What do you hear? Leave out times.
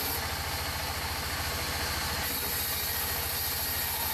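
Sawmill band saw running steadily on its drive motor while its blade cuts mahogany, a loud, even machine hum.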